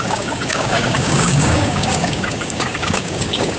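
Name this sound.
static sound effect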